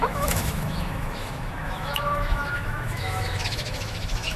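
Young Aseel chickens giving soft, short chirping calls, a few close together near the start and fainter ones later, over a steady low rumble. A single sharp click comes about two seconds in.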